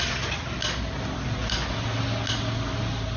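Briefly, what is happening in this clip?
Knife slicing a carrot on a wooden cutting board.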